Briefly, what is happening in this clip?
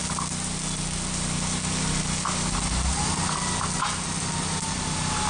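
Electric arc welding on a structural steel beam: the arc crackling and hissing steadily, with scattered sharp pops, over a steady low hum.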